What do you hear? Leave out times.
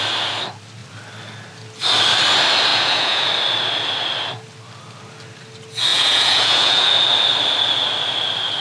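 An elderly man's heavy, noisy breathing close to the microphone.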